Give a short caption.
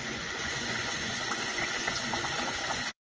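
Fish curry simmering in a steel pot on a gas stove.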